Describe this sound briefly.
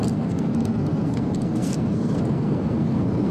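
Steady cabin noise inside an Airbus A350-900 on its approach: a constant low rush of airflow and engine sound.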